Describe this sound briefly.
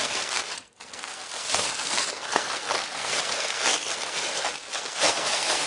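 Aluminium foil crinkling and crumpling as gloved hands pull it open.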